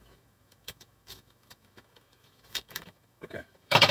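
Scissors and small cardboard milk cartons being handled as a three-pack is cut open and pulled apart: scattered short clicks and crinkling rustles, with a louder rustle near the end.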